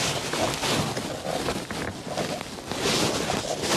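Rustling and scraping handling noise as a small screwdriver is worked in behind a VW New Beetle's steering wheel to lever down the spring clip that holds the airbag. It grows louder near the start and again about three seconds in.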